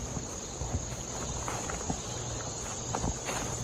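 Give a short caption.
Footsteps swishing through tall grass and weeds, with scattered rustles of brushed vegetation, over a steady high-pitched chorus of insects.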